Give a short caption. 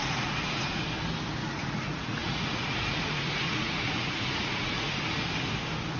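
Steady mechanical noise of bedding-factory machinery running.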